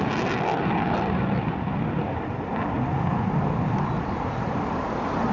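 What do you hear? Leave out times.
F-22 Raptor jet fighter flying a display pass, its engines giving a loud, steady roar with a droning tone running through it.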